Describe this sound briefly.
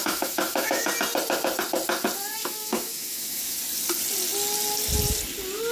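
A cat meowing again and again, some calls drawn out and bending in pitch, over a kitchen tap running into a stainless steel sink.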